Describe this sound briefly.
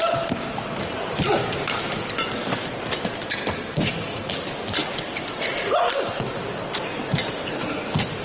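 Badminton rally.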